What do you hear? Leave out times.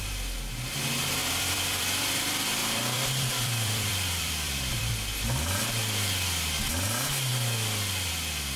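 2013 Subaru XV Crosstrek's 2.0-litre boxer four-cylinder engine revved repeatedly from idle, heard at the exhaust tailpipe.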